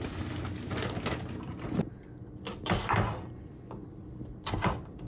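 Kitchen prep: a plastic food bag rustling, then a few separate knife strokes on a wooden cutting board as a red onion is chopped.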